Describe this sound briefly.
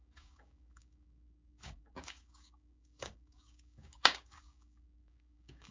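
Thick, creamy white chubby base slime being stretched, folded and squeezed by hand, giving off irregular sticky clicks and pops.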